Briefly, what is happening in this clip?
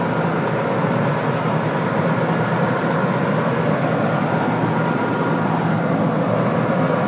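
Diesel big-rig truck engine idling steadily close by, an even, unchanging hum.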